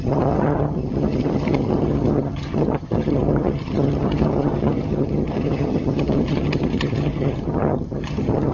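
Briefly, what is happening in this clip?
Downhill mountain bike ridden fast down a dirt and rocky trail: a loud, constant mix of wind buffeting the camera microphone, knobbly tyres on gravel and chain and suspension rattling, with frequent knocks over rocks and roots.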